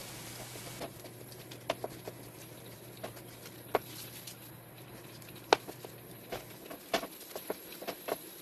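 Gloved hand pressing and squeezing damp pollock skins wrapped in kitchen paper to blot the water out: soft irregular crinkles and small clicks, coming more often near the end.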